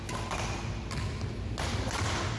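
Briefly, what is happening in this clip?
Badminton rackets striking a shuttlecock in a rally.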